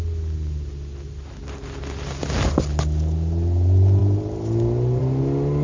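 1.4-litre turbo four-cylinder of a 2014 Dodge Dart Rallye with a custom dual exhaust, heard from inside the trunk while driving. Its low exhaust note falls in pitch, then climbs again as the car accelerates, with a brief rushing noise about two seconds in.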